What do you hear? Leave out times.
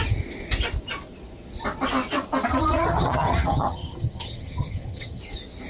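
Hens clucking as they feed, with a few longer drawn-out calls spread through, over scattered short clicks and a low rumble.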